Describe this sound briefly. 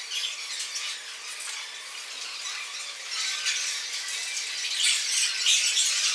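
Shards of broken drinking glass clinking and scraping against each other as they are handled and fitted together.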